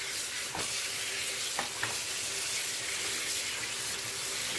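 Kitchen tap running steadily onto freshly dyed wool in a stainless steel sink, with water splashing as the wet wool is squeezed and rinsed by hand. A couple of faint knocks about one and two seconds in.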